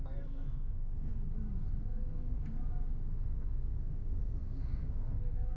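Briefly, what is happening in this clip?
Steady low rumble of a car idling, heard from inside the cabin, with faint voices in the background.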